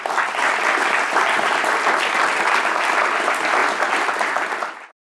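Audience applauding: many hands clapping in a dense, even patter that cuts off suddenly about five seconds in.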